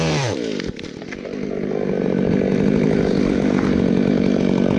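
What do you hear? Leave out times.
Stihl MS 661 two-stroke chainsaw running at full throttle in a white fir cut.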